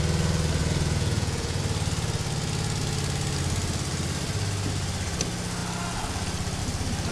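Undersized engine powering the hydraulic system of an Atlas missile silo's doors, running steadily with a low, even drone.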